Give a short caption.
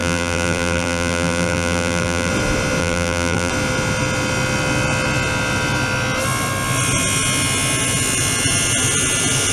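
Ultrasonic transducer running in a small water tank, giving a steady whine of several high-pitched tones over a low hum.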